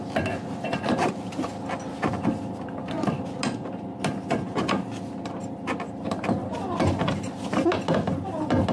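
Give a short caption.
Irregular metallic clinks, clicks and knocks of hand tools and metal parts as a new front drive shaft is fitted into the wheel hub. The knocks come unevenly, in small clusters, over a faint steady hum.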